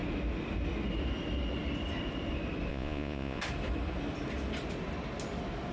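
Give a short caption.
R160 New York subway car running and slowing into a station, heard from inside the car.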